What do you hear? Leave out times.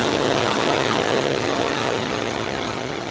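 A pack of dirt-track race cars running hard around the oval.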